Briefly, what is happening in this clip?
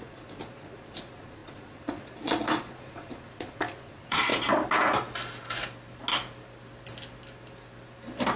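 Scattered clicks and short clatters of an aluminium T-slot extrusion, small metal T-slot nuts and a plastic 3D-printed bracket being handled and fitted together on a wooden table.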